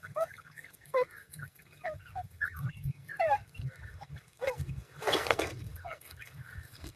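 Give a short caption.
Young grey francolins peeping: many short, falling calls, singly and in quick little runs, at irregular intervals.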